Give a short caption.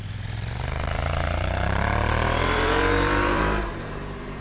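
KTM 790 Adventure R's parallel-twin engine running under way, revs climbing loudly as it accelerates.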